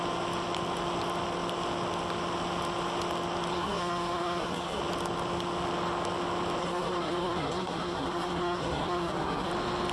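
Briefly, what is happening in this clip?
Brushless electric motor and propeller of a Bixler 1.1 FPV foam plane (Turnigy 2826-6 motor, 8x3.4 prop) running steadily at an even, unchanging pitch, heard from the camera on board, under a steady rush of air noise.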